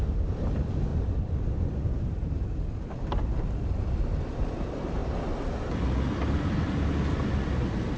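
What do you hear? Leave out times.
GMC pickup truck driving slowly over snow-covered ground: a steady low rumble of engine and tyres.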